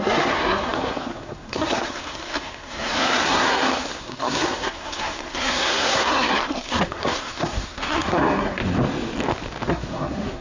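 A soaked sponge squeezed slowly several times, each squeeze a wet, crackling squelch of soapy liquid and foam, with sharp little pops between squeezes.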